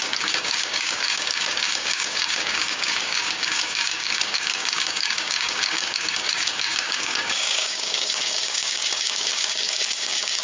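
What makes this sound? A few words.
forging hammer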